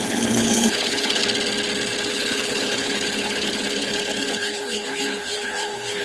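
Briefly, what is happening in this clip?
Wood lathe running while a turning tool cuts a spinning epoxy resin blank, a steady cutting hiss over the machine's hum.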